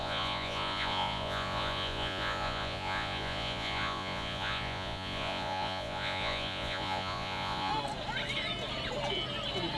London, sunday morning, market on Middlesex Street, market stall selling toys with sound
City of London, UK, 3 October 2010, 11:00